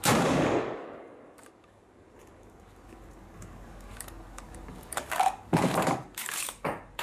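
A single shot from a SIG Stgw 57 rifle in 7.5x55, dying away over most of a second. Then a run of metallic clicks and rattles as the magazine is swapped and the action worked by hand.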